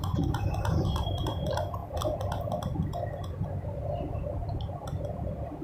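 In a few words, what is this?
frying onions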